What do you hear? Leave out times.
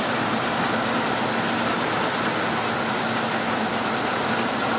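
Claas Lexion 670 TT combine harvester running as it cuts and threshes wheat.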